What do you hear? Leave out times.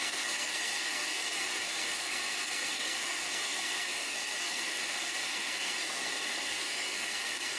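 Live-steam 5-inch gauge model steam locomotive giving off a steady hiss of escaping steam, with no exhaust beats, slowly fading a little.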